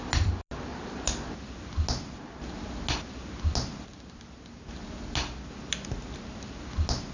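Plastic parts of an HG 1/144 Gundam Hajiroboshi model kit being pressed together by hand, snapping into place with a series of sharp plastic clicks at irregular intervals, roughly one a second.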